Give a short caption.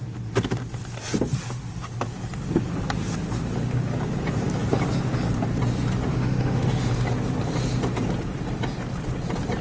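Toyota FJ Cruiser's 4.0-litre V6 running low and steady as it crawls a rocky trail, heard from inside the cabin.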